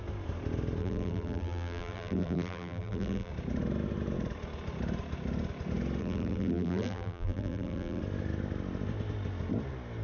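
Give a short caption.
Two-stroke Husqvarna enduro motorcycle engine being ridden hard over rocks, revved in many short throttle blips that rise and fall in pitch.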